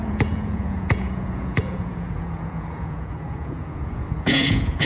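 A basketball bounced three times, sharp slaps about two-thirds of a second apart. After a pause for the shot, the ball hits the metal chain net, which rattles and jingles near the end.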